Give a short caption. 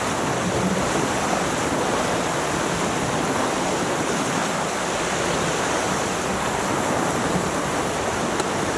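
Steady rush of water and spray along the hull of a racing sailboat planing downwind, mixed with wind buffeting the microphone.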